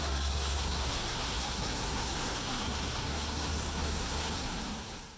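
Traffic on a rain-wet city street: a steady hiss of tyres on wet pavement over a low rumble, fading and then cutting off near the end.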